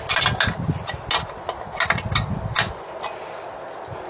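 A handful of sharp clicks and knocks of hard parts or tools being handled during the fork strip-down, spread over the first three seconds. Then only low, steady room tone.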